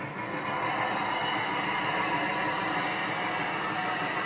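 G scale model train with heavyweight passenger cars running past on the layout track: a steady rolling rumble of wheels on rail that grows louder about half a second in.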